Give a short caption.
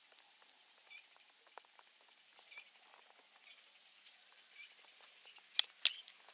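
Small twig campfire crackling with many light pops.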